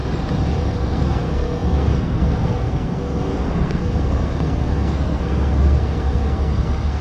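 Diesel engine of a Botchan Ressha replica steam locomotive running steadily as the locomotive creeps forward: a low, even hum.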